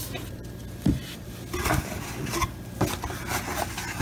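Trading cards being handled on a table: a handful of soft, spaced taps and rustles of thin cardboard cards being sorted and stacked.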